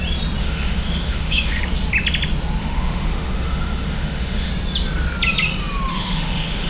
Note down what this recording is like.
in the fields direction Chorzów, allotment garden, a nightingale, a chuckoo, wind and various anthropogenic sounds of unclear origin, (Sony PCM D50, DPA4060)